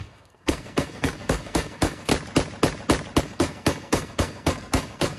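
Rapid semi-automatic fire from a Micro Draco AK pistol in 7.62×39: one shot, a short pause, then a long even string of shots at about four a second, each with a short echo.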